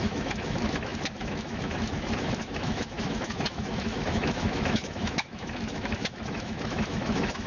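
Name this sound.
stationary engine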